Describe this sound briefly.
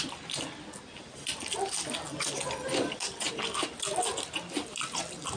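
Close-miked eating of duck curry and rice by hand.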